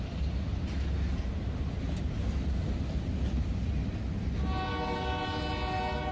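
Freight train of boxcars rolling slowly past with a steady low rumble and wheel noise. About four and a half seconds in, the locomotive's horn sounds one steady blast of about two seconds.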